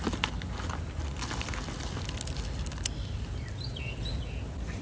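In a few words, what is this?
food rustling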